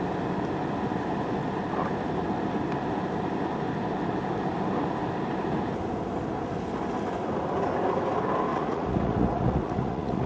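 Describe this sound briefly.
Blizzard wind blowing across the microphone as a steady rushing noise.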